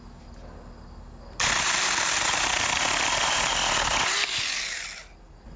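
Saker battery-powered mini chainsaw with a 4-inch bar cutting through a maple branch about 2 inches thick. It starts about one and a half seconds in, runs for about three and a half seconds, thins for its last moment as the cut goes through, and stops. The cut is quick.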